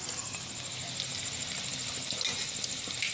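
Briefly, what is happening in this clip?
Fish-roe fritters deep-frying in hot oil in a steel kadai: steady sizzling.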